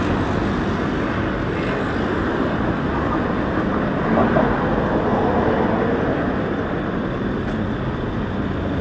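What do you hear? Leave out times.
City street ambience: a steady hum of road traffic mixed with the voices of passers-by talking.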